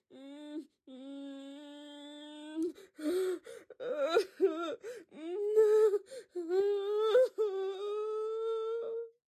Woman moaning in pain